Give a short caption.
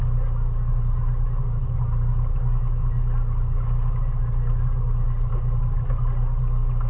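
20 hp Mariner outboard motor running steadily, pushing a small cruiser along under way, a constant low hum with no change in speed.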